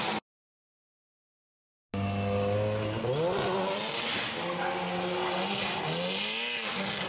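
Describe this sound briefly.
Turbocharged 13B rotary engine of a Mazda RX-7 FC holding a steady note.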